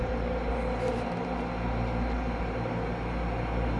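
Steady low hum and hiss of indoor shop ambience, with no distinct events.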